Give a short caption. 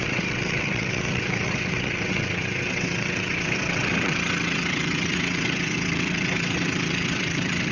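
A pump boat's 16-horsepower engine running steadily under way, with a constant hiss of water rushing past the hull.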